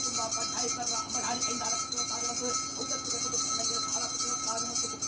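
Ritual percussion of a bhuta kola: fast, steady clanging of metal cymbals and bells that runs on without a break.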